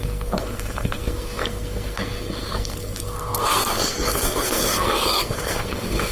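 Two people eating glass noodles with forks: quiet chewing with light clicks, then noodles slurped in about three and a half seconds in.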